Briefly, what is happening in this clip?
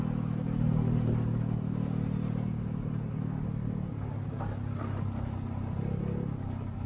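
Small motorcycle engine running steadily under way.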